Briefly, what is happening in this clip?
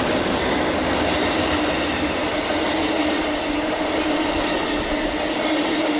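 A train passing, with the low rumble of its engine and the rolling noise of its wheels on the rails.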